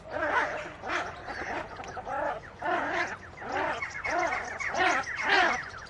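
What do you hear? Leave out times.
Several shelducks squabbling.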